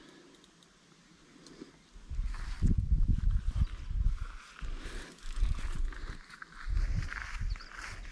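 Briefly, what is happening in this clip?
Wind buffeting the microphone in gusts, a low rumble that comes and goes.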